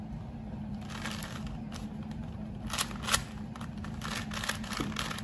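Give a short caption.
Plastic 4x4 speed cube being turned by hand: a series of quick clicks and scraping rattles as its outer and inner layers are given double turns while working through the 4x4 edge parity algorithm.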